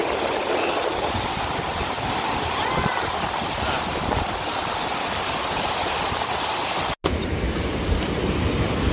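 Steady rush of the Hooker River, a fast glacial meltwater river, below the swing bridge. About three-quarters of the way through the sound cuts out for an instant, and after that wind rumbles on the microphone as well.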